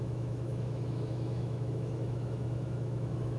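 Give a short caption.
Steady low mechanical hum of room machinery, even throughout.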